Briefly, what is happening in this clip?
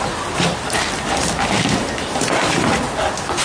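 Handling noises: scattered sharp knocks and intermittent rustling or scraping.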